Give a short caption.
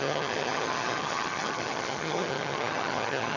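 Handheld BernzOmatic gas torch burning with a steady rushing hiss, its flame heating brass to tin it with solder.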